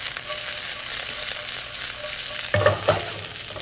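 Shishito peppers sizzling in hot olive oil in a pan over a gas burner as they blister, with the pan tossed to stir them. A brief louder sound comes about three quarters of the way through.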